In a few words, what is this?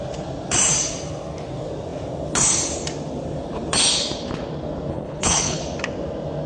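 hammer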